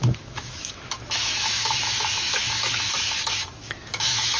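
A steady hiss that comes on suddenly a little over a second in, breaks off for about half a second near the end, then starts again.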